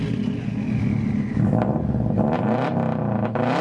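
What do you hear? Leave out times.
Turbocharged Subaru flat-four engines on a straight-piped WRX and a built STI being revved hard through their aftermarket exhausts, the pitch rising and falling again and again.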